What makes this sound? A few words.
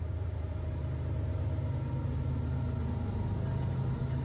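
diesel locomotive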